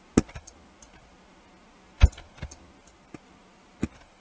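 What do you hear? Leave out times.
Computer mouse clicking.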